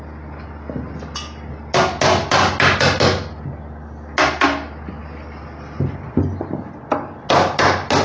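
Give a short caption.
Hammer tapping on aluminium window-frame sections as the outer frame's corners are joined with angle pieces. The sharp, ringing strikes come in three quick runs of about five to eight blows each, with a single blow between the first two runs, over a low steady hum.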